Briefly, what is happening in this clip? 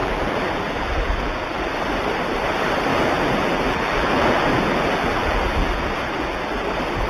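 Recorded ocean surf.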